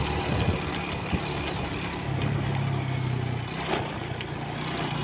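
Vehicle engine running with a steady low hum while driving along a street, a little stronger for about a second near the middle.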